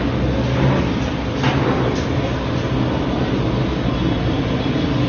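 Steady low background hum, with two brief clicks about one and a half seconds in.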